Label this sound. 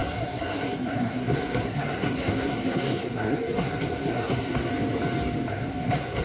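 train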